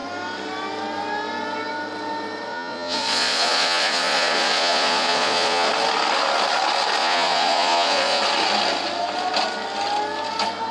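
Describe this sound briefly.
Excavator-mounted mulcher head shredding a shrub.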